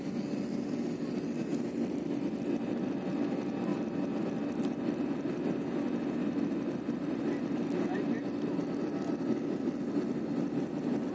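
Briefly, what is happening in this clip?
Airliner cabin noise in flight, heard from a window seat: the jet engines and airflow make a steady, even hum with faint tones over it as the aircraft climbs.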